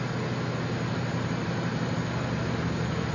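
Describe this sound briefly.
Vehicle engine idling, a steady low hum that does not change.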